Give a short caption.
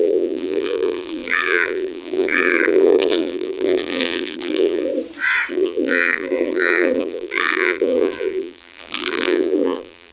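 Domestic pigeons cooing over and over, in low rolling coos one after another.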